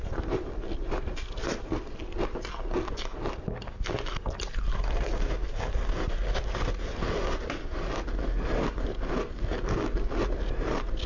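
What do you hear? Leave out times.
Block of shaved ice dusted with matcha powder being bitten and chewed.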